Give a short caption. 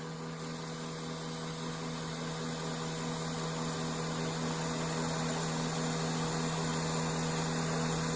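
End mill on a CNC knee mill cutting aluminum plate under a coolant mist spray. A steady whine of the spindle and cut sits over a constant spray hiss.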